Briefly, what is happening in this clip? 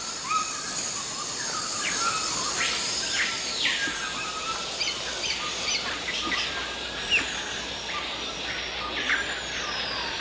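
Rainforest ambience: many birds calling with short chirps and whistles over a steady high insect drone.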